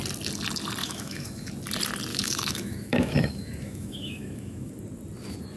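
Water poured from a mug onto a pot of loose soil and compost, splashing and trickling for about three seconds as the soil is given a thorough first soaking. A single knock a little after three seconds in, then it goes quiet.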